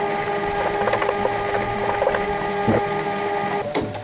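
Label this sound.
motor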